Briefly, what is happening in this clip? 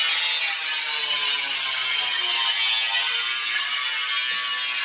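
Electric power tool running under load with a steady, loud whirring hiss.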